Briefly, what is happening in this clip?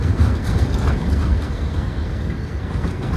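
Freight cars (boxcars and coil steel cars) rolling past close by: a steady low rumble of steel wheels on rail, with continual clicking clatter from the wheels.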